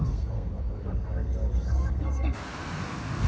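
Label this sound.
icebreaker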